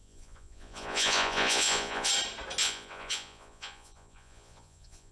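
Rattling and clanking of a rusty barred metal gate, in a run of five or six sharp strikes starting about a second in and stopping after about three seconds.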